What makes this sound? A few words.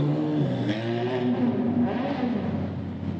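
car engine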